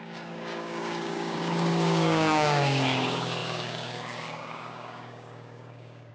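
Propeller airplane flying past: the engine note swells, is loudest about two seconds in, then drops in pitch as it passes and slowly fades away.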